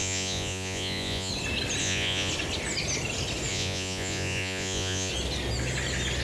On saturday I went to to natural geomorphologic reserve in hope to escape men made noise...failed. the hum of highway, even in quarantine times, is prevailing...